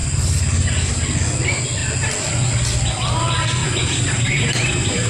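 Garden ambience with a few scattered bird chirps over a steady high insect-like buzz and a low hum, and one sharp click about four and a half seconds in.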